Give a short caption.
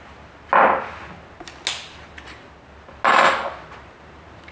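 Tools clacking against a wooden workbench as they are handled.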